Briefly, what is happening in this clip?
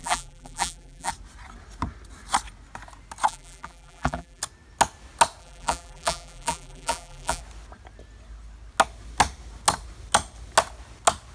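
Machete chopping into the thick husk of a mature, nearly dry coconut, trimming its top flat.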